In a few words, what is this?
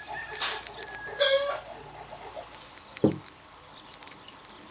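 liquid pouring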